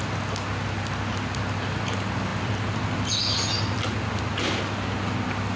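Close-up eating sounds of fried instant noodles: wet clicks of chewing and short slurps as strands are drawn into the mouth, the clearest slurp about three seconds in, over a steady low hum.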